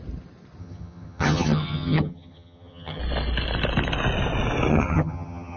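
Car tyre rolling over snack packets on asphalt, crunching the food inside and crackling the plastic wrappers, over a steady low hum. A sharp crack stands out about one and a half seconds in and another about four and a half seconds in.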